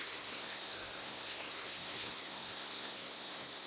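Steady high-pitched insect chorus, an unbroken shrill drone.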